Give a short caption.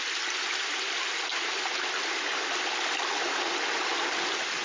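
Shallow water running steadily over rock, with a few faint clicks.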